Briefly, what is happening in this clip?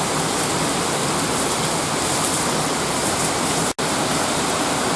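Heavy rain pouring onto wet asphalt and puddles, with rainwater running over the ground: a steady, even hiss.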